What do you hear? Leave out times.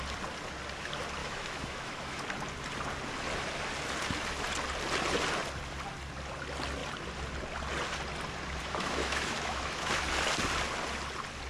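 Small sea waves washing over rocks and a pebble shore, swelling louder several times, with a steady low rumble of wind on the microphone.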